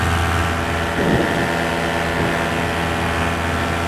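Paramotor engine and propeller running steadily in flight, an even drone with a strong low hum.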